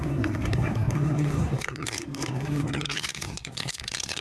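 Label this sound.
cat eating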